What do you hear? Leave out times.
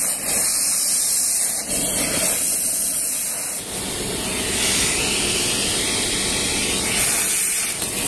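4000 W CFM 3507W industrial wet vacuum cleaner running, its hose nozzle sucking up water, grit and sludge: a loud, steady rushing hiss of air and liquid drawn into the hose, wavering slightly as the nozzle moves over the wet floor and into the drain channel.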